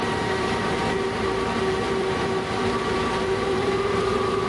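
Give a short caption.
Passenger boat M/S Söderarm's engines running under way.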